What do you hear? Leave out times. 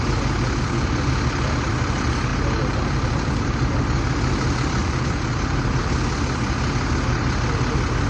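BC Rail diesel-electric locomotive idling with a steady, low engine hum.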